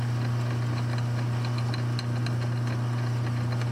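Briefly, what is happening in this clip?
Atlas MK-2 6x18 bench lathe running steadily under power, its motor giving a strong constant hum.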